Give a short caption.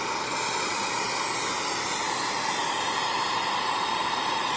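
Hand-held gas torch flame hissing steadily while it heats an aluminum plate for brazing, its tone shifting slowly now and then.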